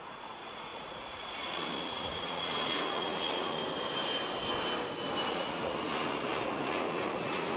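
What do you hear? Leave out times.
Twin-engine jet airliner climbing out after takeoff and passing overhead.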